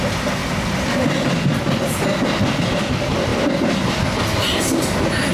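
Seibu 2000 series electric commuter train under way, its wheels clattering over rail joints and points, with a steady low rumble and rattle of the car, heard inside the leading car.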